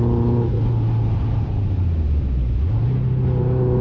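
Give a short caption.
Off-road vehicle's engine pulling steadily under load on a dirt trail, its pitch creeping upward.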